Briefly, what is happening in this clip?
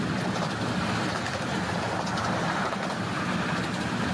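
A 15-inch-gauge miniature railway train running along the track, heard from aboard a carriage: a steady running noise with many small wheel-and-rail clicks.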